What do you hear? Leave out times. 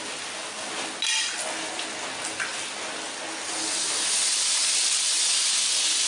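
Horse mackerel frying in oil in a steel wok. A few metal clinks come first.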